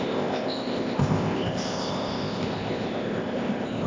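Sports shoes squeaking again and again on an indoor court floor as players move, over a steady din of crowd and hall noise.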